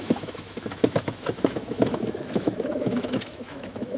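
Racing pigeons cooing, over a scatter of sharp knocks and clicks.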